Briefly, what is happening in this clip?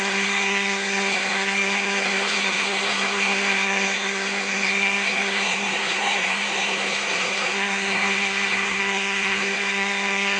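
Knocks as the steel jar is set on the mixer grinder's base.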